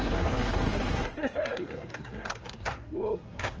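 Submachine gun firing one long automatic burst of a little over a second, followed by men's shouts and a few sharp cracks.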